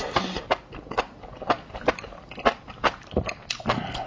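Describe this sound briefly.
Close-miked eating of fatty beef slices coated in sesame paste.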